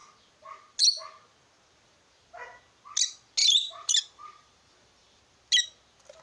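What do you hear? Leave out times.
Rosy-faced lovebirds calling.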